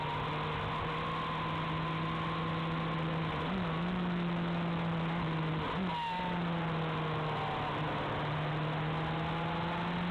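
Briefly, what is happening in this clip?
Motorcycle engine running at speed through mountain bends, its note rising and falling with the throttle.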